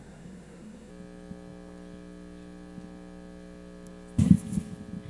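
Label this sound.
applause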